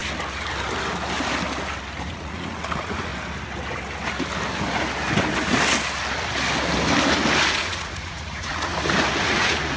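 Small waves breaking and washing over a rocky, pebbly shore, the surf swelling and falling back several times.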